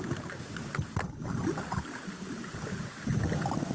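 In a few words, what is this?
underwater water noise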